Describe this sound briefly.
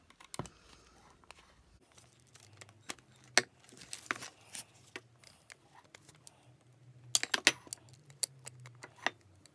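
Irregular clicks, taps and small knocks of a lamp's metal shade and plastic lampholder being handled and worked with a screwdriver.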